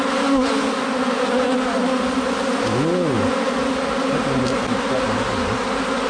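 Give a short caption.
A swarm of honeybees buzzing in a steady hum. Now and then single bees fly close past, a brief louder buzz that bends in pitch.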